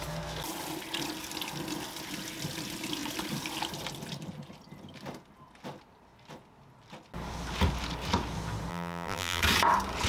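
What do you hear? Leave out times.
A sequence of kitchen work sounds. First a plastic bag rustles.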